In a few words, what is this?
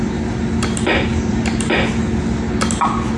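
computer mouse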